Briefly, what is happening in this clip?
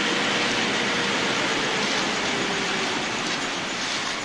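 Steady machinery noise from a concrete pump truck and ready-mix mixer running during a slab pour.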